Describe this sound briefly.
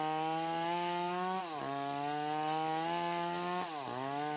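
Chainsaw engine running hard.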